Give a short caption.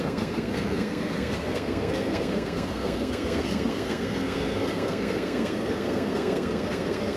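Steel wheels of freight tank wagons rolling past on the rails close by: a steady rumble with a constant run of clicks over the rail joints.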